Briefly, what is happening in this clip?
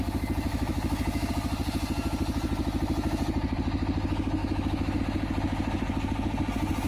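Engine-driven homemade table saw with a large circular blade ripping an acacia log lengthwise. The engine runs steadily throughout, and the high hiss of the blade biting into the wood comes and goes in several long spells as the log is pushed through.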